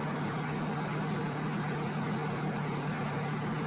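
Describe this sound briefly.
Heavy diesel engine idling steadily with a constant low hum.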